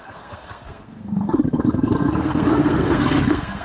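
Camel bellowing at close range: one loud, rough, rattling call that starts a little after a second in and lasts about two and a half seconds.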